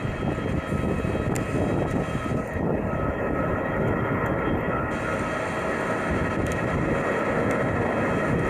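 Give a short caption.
British Airways Boeing 747-400 taking off, its four Rolls-Royce RB211 turbofans at takeoff thrust: loud, crackling jet noise with a whine that slowly falls in pitch as it climbs away.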